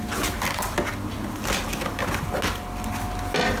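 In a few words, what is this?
wire binding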